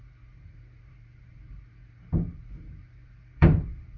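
Two sharp, heavy thuds about a second and a half apart, the second louder, over a steady low hum.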